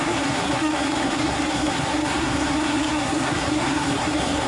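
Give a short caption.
Steady mechanical hum from print-shop machinery: one low droning tone over an even hiss, unchanging throughout.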